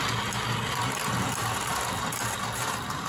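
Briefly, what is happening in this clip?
Plarail battery-powered toy train running on plastic track: a steady motor and gear whir with small clicks from the wheels and track joints.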